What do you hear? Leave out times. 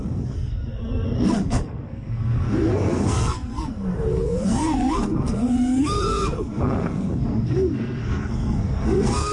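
A 5-inch FPV racing quadcopter's brushless motors and three-blade props whining as it flies, the pitch sweeping up and down again and again as the throttle is punched and cut, with a few brief drops where the throttle comes off. It is heard from the camera mounted on the quad.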